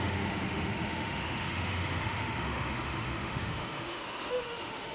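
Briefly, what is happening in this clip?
Full-size school buses driving past one after another, their engines rumbling louder and fading as each bus pulls by and turns.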